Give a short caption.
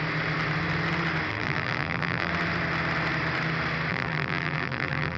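Dromida Ominus FPV quadcopter's motors and propellers buzzing steadily and loudly close to its onboard microphone, the pitch wavering slightly as it flies.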